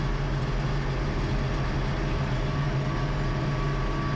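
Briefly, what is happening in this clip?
Ursus 1224 tractor's six-cylinder diesel engine running steadily under way, heard from inside the cab, with a thin high whine that comes and goes.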